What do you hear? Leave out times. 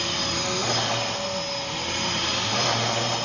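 Upright vacuum cleaner running on carpet, a steady motor whine over the rush of suction.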